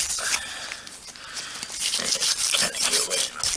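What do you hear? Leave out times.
Cleaning brush scrubbing the freshly oiled metal of an AR-15 bolt carrier in quick, repeated strokes, working the lubricant in to loosen fouling.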